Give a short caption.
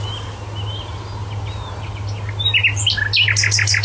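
Common nightingale singing.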